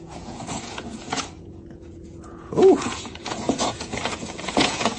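Cardboard box and paper packing being handled and rustled, with scattered light clicks and one sharp tap near the end.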